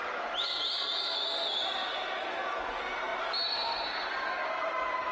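A referee's pea whistle blowing: one long blast of about a second and a half, a short blast, then another starting near the end, over background voices.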